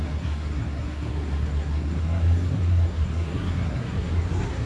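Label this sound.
car engine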